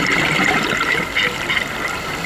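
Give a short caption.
Scuba diver breathing through a regulator underwater: a steady hiss between breaths.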